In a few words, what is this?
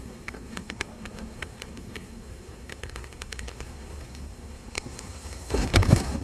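deer footsteps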